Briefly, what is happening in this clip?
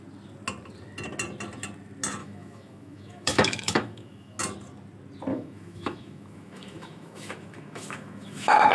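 Metal wire skimmer knocking and clinking against a ceramic bowl as fried fritters are tipped into it, in scattered clusters.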